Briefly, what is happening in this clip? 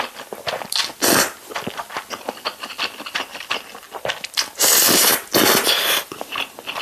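Close-up mouth sounds of a person eating instant ramyeon noodles: steady wet chewing clicks broken by several slurps of noodles and broth.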